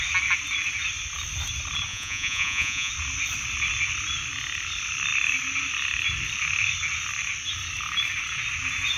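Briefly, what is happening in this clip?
Dense, continuous chorus of many frogs calling at night.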